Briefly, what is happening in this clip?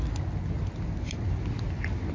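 A few faint, crisp clicks and snaps from hands handling a green tomato scion stem and a small grafting blade.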